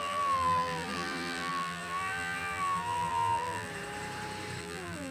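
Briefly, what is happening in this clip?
Cats yowling at each other in a fight standoff.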